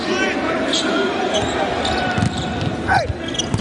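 A basketball being dribbled on the court, a run of short bounces in the second half, with sneaker squeaks and murmuring voices in the arena.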